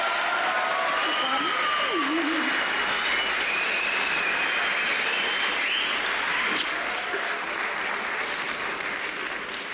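Studio audience applauding steadily, with cheers and a few high whistles over it.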